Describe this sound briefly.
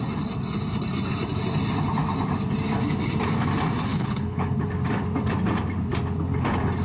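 Tata Hitachi crawler excavator's diesel engine running steadily under hydraulic load while the bucket works the rock face, with scattered scraping and knocking of rock and steel.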